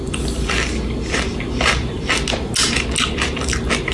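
A person chewing a mouthful of crunchy Special K cereal with dried strawberries close to the microphone: a run of small, irregular crunches, one a little louder about two-thirds of the way through.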